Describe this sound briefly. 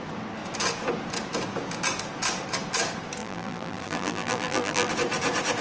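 Hand tools scraping and sanding the wooden deck of a cedar-strip kayak model.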